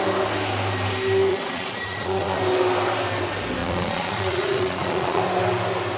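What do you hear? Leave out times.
Hornby OO gauge class 47 model locomotive running fast with its controller turned well up: a steady electric motor whir with a wavering hum, its wheels running on the track.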